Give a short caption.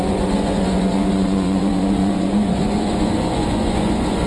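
Porsche 944 Spec race car's 2.5-litre four-cylinder engine, heard from inside the cabin, held at high revs under full throttle. The pitch stays nearly constant, shifting slightly a few times, over a steady rush of wind and road noise.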